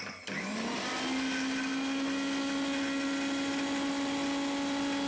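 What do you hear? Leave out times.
Kitchen mixer grinder (mixie) grinding chopped fresh ginger in a steel jar.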